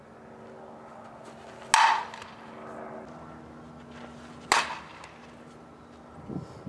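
Softball bat striking a pitched softball twice, about three seconds apart: each hit is a sharp, loud crack with a brief ring. A steady low hum runs behind.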